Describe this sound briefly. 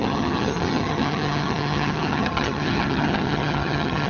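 Kobelco SK200 hydraulic excavator's diesel engine running steadily under working load while digging and swinging soil, its pitch shifting up and down with the hydraulic work. A few faint knocks are heard.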